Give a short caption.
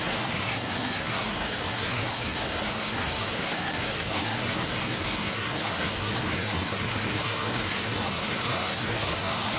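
Rain falling steadily.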